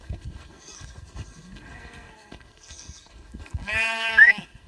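Sheep and goats bleating: several faint, quavering bleats, then one loud, long bleat about three and a half seconds in that rises in pitch at its end, and a short sharp call just after.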